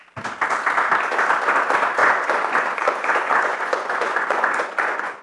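Audience applauding, starting about half a second in and fading near the end.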